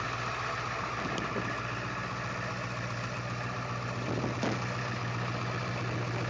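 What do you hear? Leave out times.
A 2001 Ford Excursion's engine cold-starting.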